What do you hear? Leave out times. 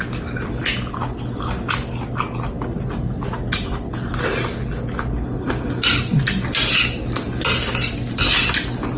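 Metal utensils clinking and scraping against a stainless steel pan and a ceramic bowl while noodles are served and eaten.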